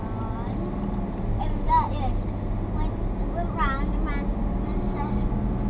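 Steady low drone of a car's engine and tyres heard inside the moving car's cabin, with brief high-pitched voices about one and a half and three and a half seconds in.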